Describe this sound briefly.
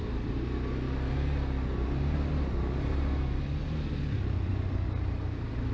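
AKT RX1 motorcycle engine running while riding slowly over a dirt trail.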